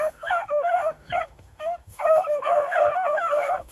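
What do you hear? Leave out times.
Pack of beagles baying together while running a rabbit: many voices overlapping almost without pause.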